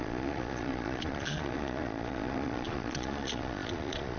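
Mercedes-Benz Citaro facelift city bus engine idling steadily, with a few short, sharp clicks scattered through it.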